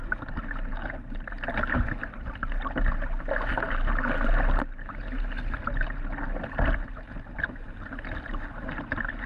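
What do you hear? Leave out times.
Choppy sea water splashing and sloshing against the hull of a sea kayak under way, in uneven surges.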